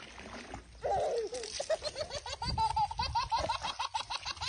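A toddler laughing hard: a quick string of high-pitched laughs that starts about a second in and keeps going.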